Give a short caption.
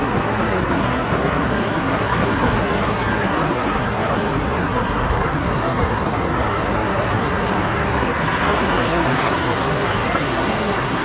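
Steady road and wind noise of a car driving along, an even rush with no breaks.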